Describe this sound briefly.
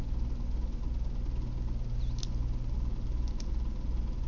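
Air conditioner running with a loud, steady low hum.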